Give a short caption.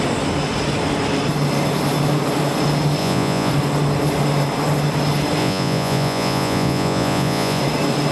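Aircraft engines running on a carrier flight deck: a steady, loud drone with a high whine on top.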